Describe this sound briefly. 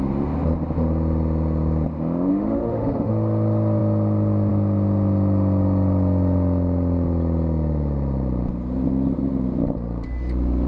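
Exhaust of a 2013 BMW F30 328i with the M Performance exhaust, heard at the tailpipes: its turbocharged four-cylinder runs with a low steady rumble.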